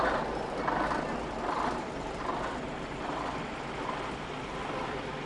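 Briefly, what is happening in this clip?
Diesel engines of arriving lorries running.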